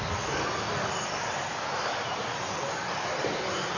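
A pack of 1:10 electric off-road RC buggies with modified brushless motors racing together. Their motors and tyres make a steady, dense noise that echoes around a sports hall.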